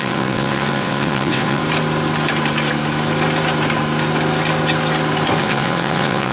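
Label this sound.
car engine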